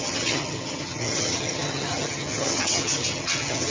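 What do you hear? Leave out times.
Mushroom substrate bag-filling machine with its conveyor running: a steady low motor hum with a higher tone above it, and scattered light knocks and rattles.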